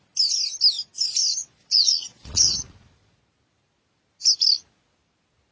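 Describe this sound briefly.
Songbird nestlings begging from a ground nest.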